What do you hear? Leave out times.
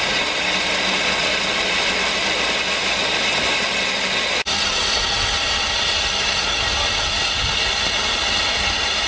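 Festiniog Railway steam locomotive Prince, built in 1863, standing with steam up and hissing steadily.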